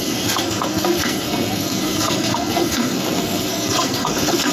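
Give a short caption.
Automatic egg tart shell forming machine running.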